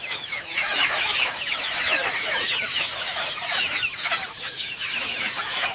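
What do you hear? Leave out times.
A flock of two-month-old Aseel desi chicks cheeping all at once, many short high calls overlapping.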